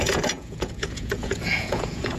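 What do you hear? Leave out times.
Irregular metallic clinks and rattles of steel hitch parts being handled: a chain swinging against the linkage bars and a steel pin being worked out of its bracket on a Wheel Horse garden tractor's implement hitch.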